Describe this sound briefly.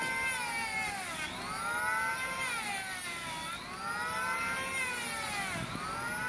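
Electric hand power planer shaving the face of a eucalyptus log.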